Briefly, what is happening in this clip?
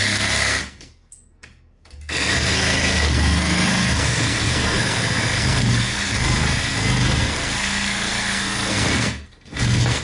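A DeWalt cordless cutting tool running with its blade cutting into ceramic wall tile for an electrical box opening.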